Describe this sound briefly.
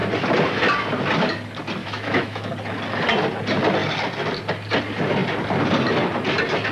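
A room of lever-operated poker machines in play: a continuous clatter of clicks and mechanical rattling over a low steady hum.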